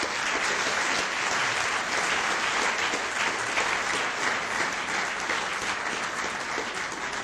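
Audience applauding: many people clapping together in a steady, dense patter that eases off slightly near the end.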